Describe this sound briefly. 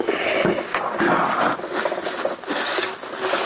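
A cloth rag rubbing and wiping spilled petrol off a petrol chainsaw's plastic housing: a rough, uneven scuffing.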